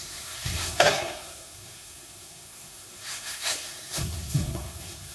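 Serrated knife working on a crisp millefeuille with flaky puff-pastry layers: a short scrape about a second in, then faint crackles from the brittle pastry as the blade is set on it to cut.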